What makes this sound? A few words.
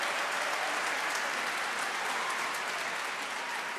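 applause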